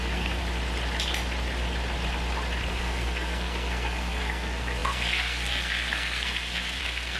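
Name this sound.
frying meat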